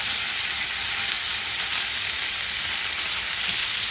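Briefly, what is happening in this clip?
Bacon frying in a pan, a steady loud sizzle with occasional faint pops.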